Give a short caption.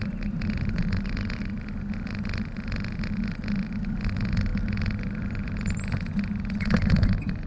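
Wind buffeting a bike-mounted camera's microphone over the rumble of bicycle tyres rolling on asphalt.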